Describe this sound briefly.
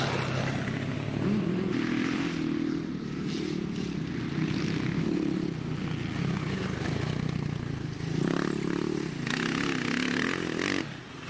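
Off-road dirt bike engines running and revving around a sandy track, the engine note rising and falling as the riders open and close the throttle.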